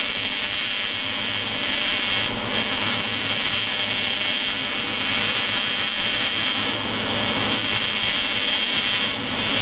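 AC TIG welding arc from a Lincoln Square Wave TIG 200 on aluminum, a steady electric buzz with a hiss over it, as a bead is run on a crack in a boat hull. The buzz dips briefly a few times.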